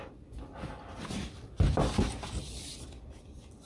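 Hardcover book being handled on a wooden desk: soft paper rustling as the pages are turned, with two or three sharp knocks close together about two seconds in.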